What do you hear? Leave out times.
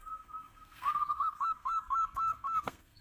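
Zebra doves (perkutut) cooing.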